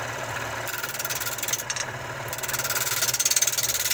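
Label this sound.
power tool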